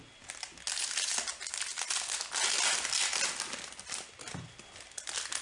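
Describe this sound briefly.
Foil trading-card pack wrappers being torn open and crinkled in repeated bursts, one pack after another, with a few soft thumps as the cards are set down on a stack.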